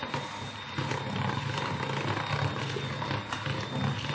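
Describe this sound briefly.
Electric hand mixer running steadily, its beaters working through a thick butter, sugar and egg dough as cornstarch is mixed in.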